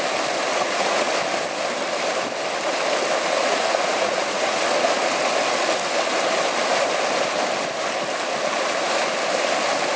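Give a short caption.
Water spilling in a sheet over the rim of a domed fountain stone into a churning pool: a steady rushing splash.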